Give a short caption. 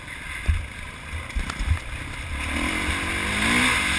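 Dirt bike engine running and revving while riding rough, rocky single track, under an uneven low rumble with thumps.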